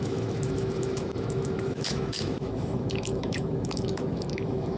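Hard cheese being grated on a metal rasp grater: a run of short, crisp scratchy strokes, with two louder ones about two seconds in, over a steady faint hum.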